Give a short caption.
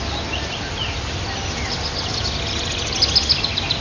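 Small birds chirping and singing over a low steady background rumble.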